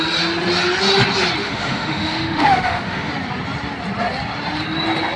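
Joysway US-1 RC speedboat's brushless electric motor whining under way, with water rushing off the hull. Its pitch drifts up and down a little with the throttle.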